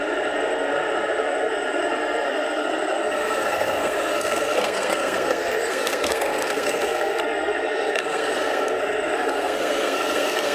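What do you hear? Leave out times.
A 1/14 scale RC hydraulic track loader running steadily, its electric motors and hydraulic pump giving a mechanical drone with a thin high whine and occasional sharp clicks.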